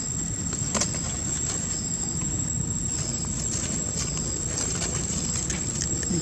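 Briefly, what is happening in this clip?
Insects calling steadily.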